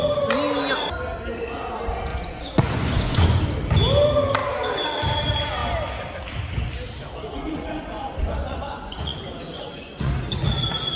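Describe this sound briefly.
Players shouting and calling out in a reverberant gymnasium, mixed with sharp thuds of a volleyball being struck and bouncing on the court floor.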